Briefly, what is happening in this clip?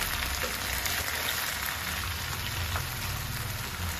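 Food frying in a pan.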